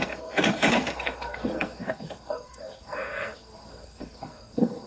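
A few sharp clicks and knocks in the first second, then scattered lighter ticks and a short scraping rustle about three seconds in: parts being handled while the cable holder is fitted to a cordless lawn mower.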